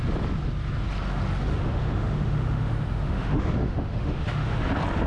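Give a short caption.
Twin Yamaha 200 outboard motors running steadily with the boat under way, a constant low hum under the rush of the wake, and heavy wind buffeting the microphone.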